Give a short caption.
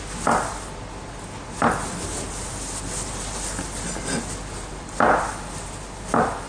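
Chef's knife chopping cucumber on a wooden cutting board.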